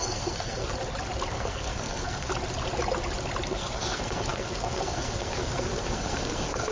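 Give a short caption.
Steady hiss of background noise.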